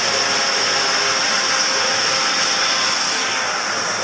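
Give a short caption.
Steady, loud machine noise: an even hiss with a strong high band.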